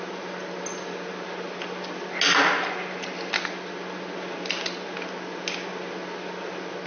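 A screwdriver is set down on the workbench with a sharp metallic clatter about two seconds in, followed by a few light clicks as the parts of a 220-volt plug are handled. A steady low hum runs underneath.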